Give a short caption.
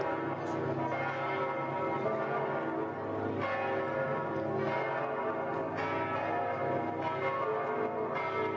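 The tower bells of St Mark's Campanile ringing together in a continuous peal, many overlapping bell tones sounding at once without a break.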